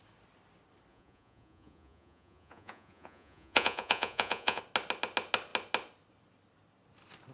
wood bathroom door creaks
recorded with Sony PCM-D50, Tascam DAP1 DAT with AT835 stereo mic, or Zoom H2